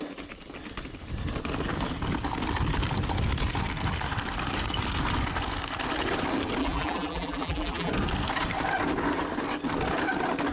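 Mountain bike riding down a rough dirt trail: tyre noise and a dense rattle of knocks and clatter from the bike over the ground. It gets louder about one and a half seconds in.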